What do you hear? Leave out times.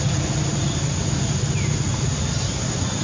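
Outdoor ambience: a steady low hum under a constant thin high whine.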